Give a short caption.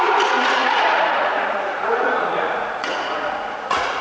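Badminton rally.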